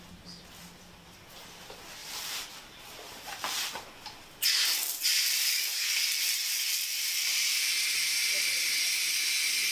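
A few soft knocks and rustles, then about halfway through a wall tap is opened. Water runs from it in a loud, steady hiss over hands being washed under it.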